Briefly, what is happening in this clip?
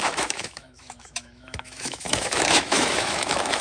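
A plastic bag of dry dog food rustling and crinkling as it is handled, with kibble rattling as it is scooped out.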